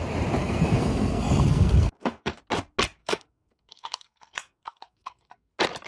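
A steady rushing noise for about two seconds, then it cuts off. After that comes a string of sharp clicks and crackles of the toy drone and its controller being handled in clear plastic packaging.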